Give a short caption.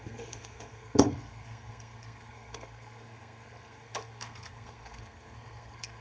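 Metal clicks and taps from hands working the presser bar and presser foot of a Singer sewing machine.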